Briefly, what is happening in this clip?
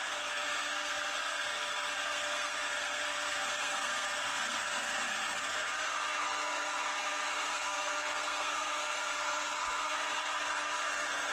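Small benchtop mill-drill running steadily, its motor giving a constant hum with a few steady tones, while the cutter in its chuck bores into a wooden blank to cut round beads.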